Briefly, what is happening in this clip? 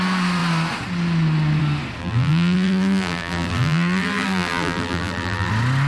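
Kawasaki 440 two-stroke snowmobile engine in a go kart.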